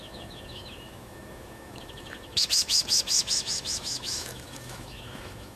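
Small birds chirping in short, quick trills. About two and a half seconds in comes a loud, rapid run of about a dozen hissing pulses that fade over two seconds.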